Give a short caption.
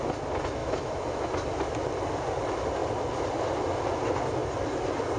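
Narrow-gauge passenger train running, heard from inside an open-sided carriage: a steady rumble with the clickety-clack of the wheels on the rails.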